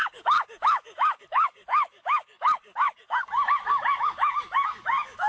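A rapid series of short, high-pitched yelping cries, each rising and falling in pitch, about three a second, turning quicker and more crowded about halfway through.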